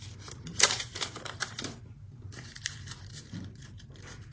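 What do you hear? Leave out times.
Origami paper rustling and crinkling under the fingers as the paper bookmark and its cut-out ear pieces are handled, with many short irregular scratchy sounds like small bits of tearing or peeling.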